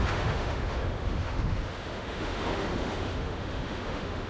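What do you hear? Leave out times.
Wind buffeting the microphone, with choppy saltwater waves splashing and washing against the rocks.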